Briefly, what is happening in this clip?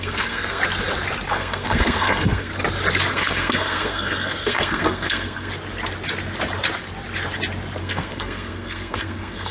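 Choppy harbour water lapping and sloshing against the hull of a small moored sailboat, with a steady low hum and a few scattered knocks.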